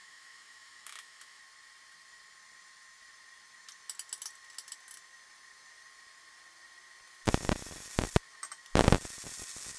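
MIG welding arc crackling in two short runs of about a second each near the end, welding the end plate to the shaft of a steel conveyor roller. Before them come a few light clicks of handling, over a faint steady whine.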